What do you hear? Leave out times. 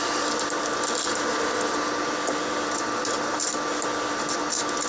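Light kitchen handling sounds from packing a lunch box.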